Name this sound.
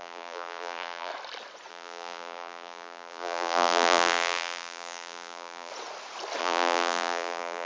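waves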